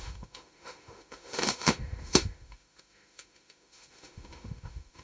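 A taped cardboard shipping box being handled and opened by hand: scraping, tearing and crinkling of cardboard and packing tape, with dull thumps of the box being gripped. The loudest rips come about two seconds in.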